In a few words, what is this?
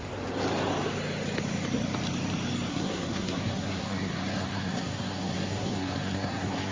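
engine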